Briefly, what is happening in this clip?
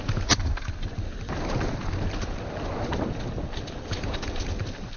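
Wind buffeting the microphone of a camera on a mountain bike descending a rocky dirt trail: a steady low rumble with the crunch and rattle of tyres over loose stones.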